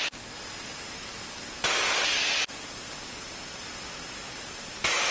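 Steady in-flight cabin noise of a Lancair Legacy heard through the headset intercom and radio feed, with a faint high electrical whine. Three times the intercom or radio squelch opens with no one talking, giving louder bursts of hiss: a brief one at the start, one lasting most of a second about two seconds in, and a short one near the end.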